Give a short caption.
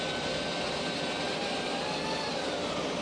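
A swarm of disturbed Africanized honey bees buzzing: a steady, dense hum with single buzzes sliding up and down in pitch as bees pass close. It is the sound of an agitated, defensive colony.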